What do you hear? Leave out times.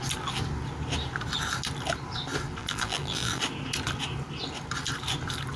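A person chewing and crunching raw mustard greens dressed with tomato, close to the microphone: irregular short crunches and wet mouth clicks.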